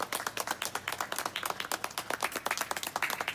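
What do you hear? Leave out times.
A small group of people clapping their hands in applause, starting a moment in and carrying on as a dense, irregular patter of claps.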